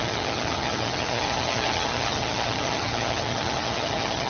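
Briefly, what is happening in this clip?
Automatic motorbike wash booth running: a pump motor's steady hum under the hiss of water jets spraying over a scooter.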